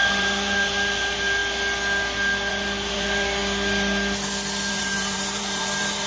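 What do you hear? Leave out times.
Fravol RX700 automatic edgebanding machine running.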